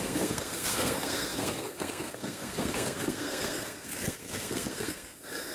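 Wind buffeting the camera microphone, mixed with the rustle of clothing and gear close by, in uneven surges.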